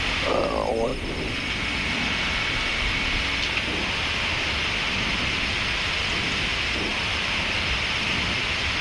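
Steady rushing airflow noise in a Boeing 777 cockpit as the landing gear is lowered on approach.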